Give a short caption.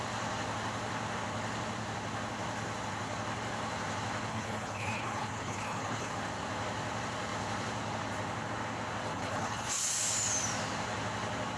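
Class 55 Deltic diesel locomotive's twin Napier Deltic two-stroke engines idling with a steady low hum.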